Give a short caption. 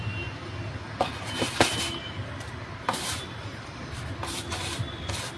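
Dry breadcrumbs rustling and scraping in a plastic bowl as fingers scoop and press them onto a chicken cutlet, in several short bursts, over a steady low background hum.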